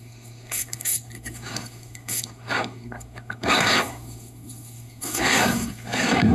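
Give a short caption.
Hand work on a subwoofer being glued.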